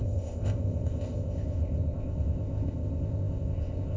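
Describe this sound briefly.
Steady low hum of a quiet room.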